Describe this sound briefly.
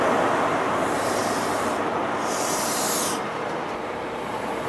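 GWR Class 43 HST power car with its MTU V16 diesel approaching and passing close.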